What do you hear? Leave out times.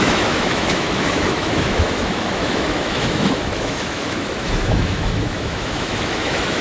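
Sea surf washing and breaking over coastal rocks, with wind buffeting the microphone in uneven low gusts.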